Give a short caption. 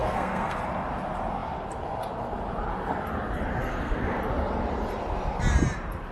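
Outdoor street ambience.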